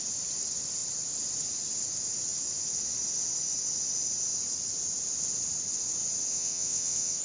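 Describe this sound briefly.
Steady, high-pitched chorus of insects droning without a break.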